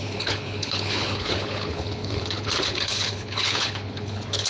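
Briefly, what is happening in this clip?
Clicks and knocks of a laser printer's plastic scanner housing being handled and fitted, over a steady low hum.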